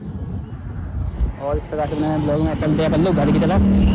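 Road traffic noise on a bridge, with a person's voice talking loudly from about one and a half seconds in.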